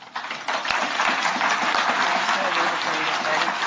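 Audience applauding, the clapping starting a moment in and carrying on steadily.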